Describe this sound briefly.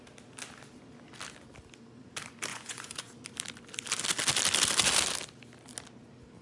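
Irregular bursts of crinkling and rustling from close handling.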